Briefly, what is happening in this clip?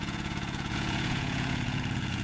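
Kubota 11 hp single-cylinder diesel engine of a two-wheel hand tractor running steadily under load, as its double cage wheels churn through a flooded rice paddy.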